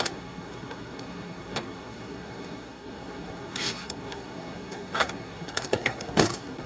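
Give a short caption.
Scattered small clicks and metallic clinks of pliers, a soldering iron and wire leads being handled.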